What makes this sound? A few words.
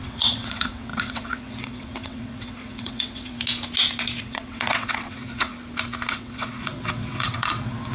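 pouring liquid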